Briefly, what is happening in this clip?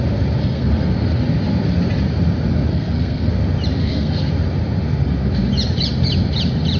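Siemens Avenio low-floor tram passing close by.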